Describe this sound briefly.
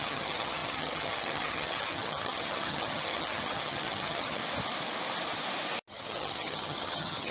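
Small waterfall pouring down a rock chute into a pool: a steady rush of splashing water.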